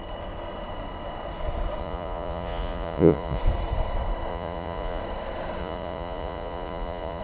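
Electric pulse motor and its driver circuit running after being switched on, giving a steady high whine with overtones over a low hum. There are low handling bumps about one and a half and three and a half seconds in.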